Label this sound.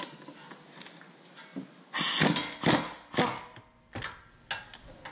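impact wrench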